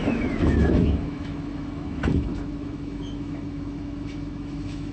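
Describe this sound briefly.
Kawasaki/Sifang C151A metro train's sliding passenger doors closing.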